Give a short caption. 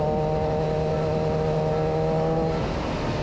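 Kawasaki Versys 1000 inline-four motorcycle engine running at steady cruising revs, heard from the rider's position over a rush of wind noise.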